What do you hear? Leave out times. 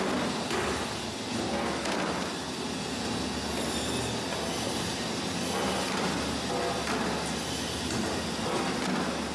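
Automatic pig-feet cutting machine with a meat bandsaw running, a steady motor hum under dense mechanical noise.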